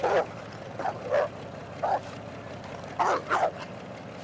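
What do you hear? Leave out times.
A dog barking and yipping: about eight short barks in uneven bursts.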